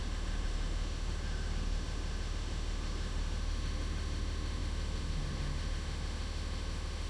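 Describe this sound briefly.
Dodge pickup's 5.9-litre Cummins inline-six turbo diesel running at a steady low idle as the truck creeps backward in reverse, heard from inside the cab as an even low rumble.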